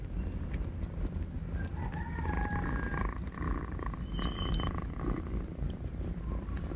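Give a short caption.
Kittens eating from a small plastic tub, faint and close, with scattered soft lapping clicks over a low, steady purr.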